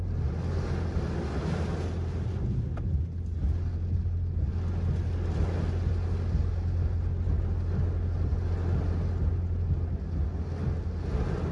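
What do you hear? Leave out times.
Torrential rain pouring on a car's windshield and roof, heard from inside the cabin, with gusts of wind.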